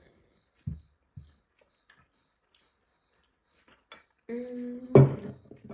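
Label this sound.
human voice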